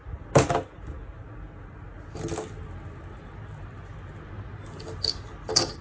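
Small plastic figure parts being handled and set down on a ribbed plastic mat: a few light clicks and knocks, the loudest about two-thirds of half a second in and again near the end.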